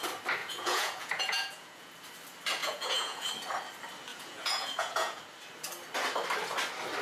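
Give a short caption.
Irregular clatter and clinks of kitchen utensils and dishes while a bowl of ramen is assembled: a metal noodle strainer is shaken out, and chopsticks knock against a ceramic bowl.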